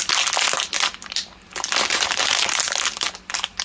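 Clear plastic wrapping on a packet of stockings crinkling as hands handle and turn the packet, in irregular bursts with a brief lull about a second in.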